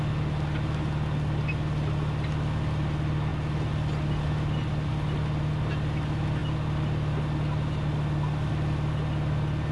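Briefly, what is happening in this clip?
Caterpillar 3208 turbocharged V8 diesel of a White 4-225 tractor running steadily under load while pulling a disc harrow.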